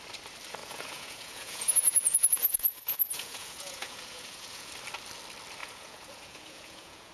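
Mountain bike passing close on a dry, leaf-covered dirt trail: a loud run of rapid clicking and crackling from the bike and its tyres on the leaves, lasting about a second and a half, about two seconds in.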